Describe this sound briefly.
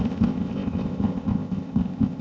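Saito FG-33R3 three-cylinder four-stroke gasoline radial engine of a large model biplane running steadily at low throttle.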